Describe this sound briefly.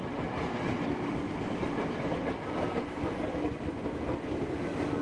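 Ex-Tokyo Metro 05 series electric commuter train running past close by, its wheels rumbling steadily on the rails.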